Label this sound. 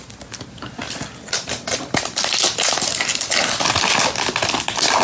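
foil wrapper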